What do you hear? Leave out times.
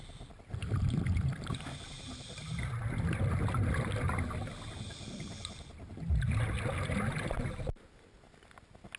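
Scuba diver breathing underwater through a regulator.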